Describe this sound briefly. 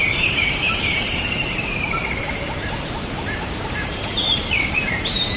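Birds calling in short, repeated chirping and warbling phrases over a steady background hiss.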